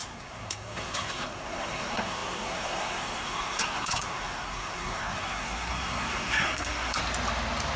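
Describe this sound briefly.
Socket ratchet clicking in irregular runs while a 5/8-inch long socket tightens the rear axle nut of an electric scooter.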